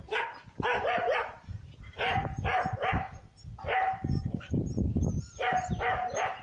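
Small dog barking in quick runs of three or four barks, with short pauses between the runs.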